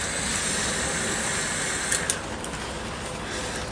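A draw on an e-cigarette: a short click, then a steady hiss of air and vapour through the device for about two seconds, fading to a softer hiss.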